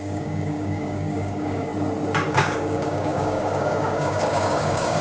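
Monsieur Cuisine Connect food processor running on its knead function, its motor working shortcrust pastry dough in the steel bowl with a steady hum. Two brief knocks come about halfway through.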